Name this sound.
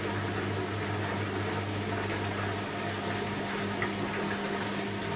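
washing machine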